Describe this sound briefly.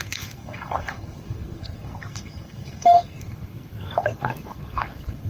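Shallow floodwater sloshing and splashing in irregular short bursts as someone wades through flooded shrubs and reaches into the water to work a gill net line.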